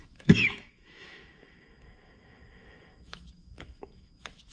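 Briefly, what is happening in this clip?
Light handling noises from a small plastic threadlocker bottle as a drop is put on a screw.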